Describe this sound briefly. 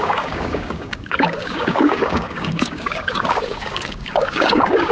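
Kayak paddle strokes in calm lake water: a steady rhythm of blades dipping and splashing, with water trickling and dripping off the paddle between strokes.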